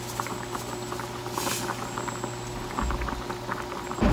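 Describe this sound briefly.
A pot of spam kimchi stew boiling on the cooktop over a steady hum.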